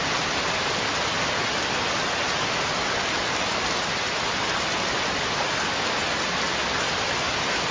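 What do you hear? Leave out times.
Steady rain falling: an even, continuous hiss with no single drops, thunder or other events standing out.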